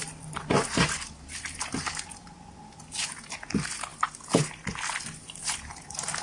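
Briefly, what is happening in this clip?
White slime being poked, pressed and stretched by hand, making sticky, wet clicks and pops.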